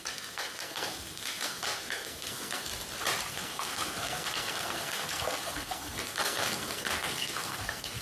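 Wire balloon whisk beating milk and cornstarch in a glass bowl: the wires click against the glass and the liquid sloshes in quick, irregular strokes. This is the cornstarch being dissolved in the milk before it goes into a sauce.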